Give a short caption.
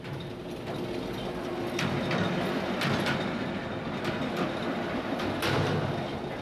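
Small single-cylinder engine driving a construction hoist winch.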